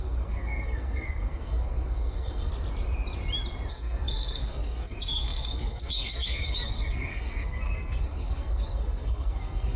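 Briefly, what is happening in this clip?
Birds chirping in three short bouts of quick high calls, over a steady low hum.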